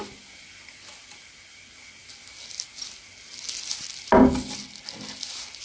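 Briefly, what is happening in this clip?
Large kitchen knife rapidly chopping fresh parsley on a thick wooden cutting board.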